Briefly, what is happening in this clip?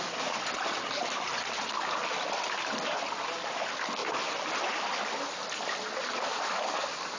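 Water splashing and trickling off paddle blades as an inflatable canoe is paddled along, a busy run of small irregular splashes with no steady rhythm.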